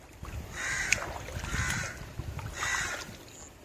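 A crow cawing three times, about a second apart, over a low rumble.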